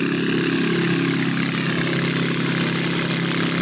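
Ultralight aircraft's engine and propeller idling steadily, with a brief dip in pitch about a second in.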